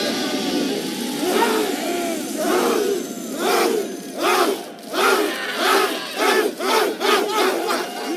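A group of young men shouting together, at first loosely and then in short unison shouts that come faster toward the end, as a player swings a large wooden trophy axe at a goalpost.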